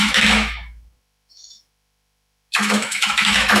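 Typing on a computer keyboard, picked up by the presenter's microphone. It comes in two stretches, one in about the first second and one in the last second and a half, with silence between.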